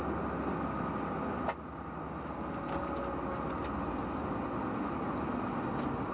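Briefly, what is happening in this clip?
Diesel engine of a loaded army IVECO 6x6 truck pulling uphill, heard from inside the cab.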